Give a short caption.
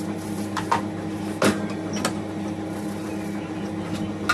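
Scattered sharp clicks and taps from a plastic spice shaker's flip cap and a plastic mixing bowl as raw fish pieces are seasoned and turned by hand, over a steady low hum.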